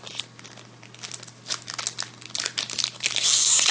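Foil trading-card booster pack crinkling as it is handled, then torn open with a loud rip for about a second, starting some three seconds in.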